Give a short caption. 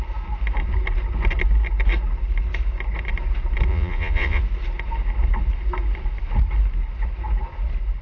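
Wind buffeting the microphone in a steady low rumble, over the rush of water along the hull of a sailing yacht under way.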